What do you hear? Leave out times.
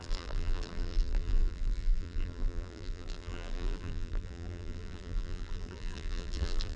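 Wind rumbling on the microphone over water lapping and splashing against a kayak hull on choppy open water, with scattered small splashes.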